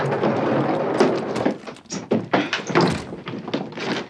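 A silver hard-shell suitcase being pulled out of a wardrobe and hoisted, with a run of knocks, thunks and scraping as it bumps against the furniture.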